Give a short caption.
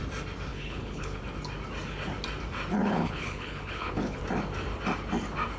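An American bulldog and a puppy play-fighting, panting, with several short growls scattered through.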